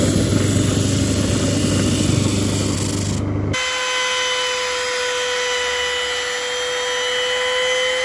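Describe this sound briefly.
Three power tools in turn on a hardwood board. First a bandsaw runs and cuts.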